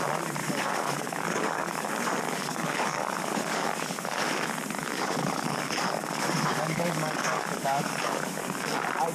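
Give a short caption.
Irregular crunching footsteps on packed snow, with indistinct voices.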